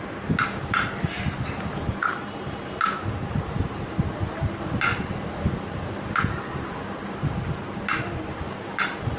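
Steel spoon scraping and clinking against a dosa griddle while stirring cashews frying in ghee: about eight sharp clinks at irregular intervals.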